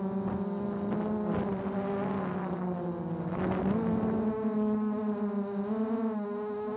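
Small drone's electric motors and propellers whirring with a steady, multi-toned hum, the pitch wavering with the throttle and stepping up a little about three and a half seconds in.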